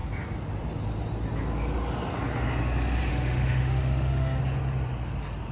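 City road traffic with a heavy vehicle's engine hum passing, growing to its loudest about halfway and then fading.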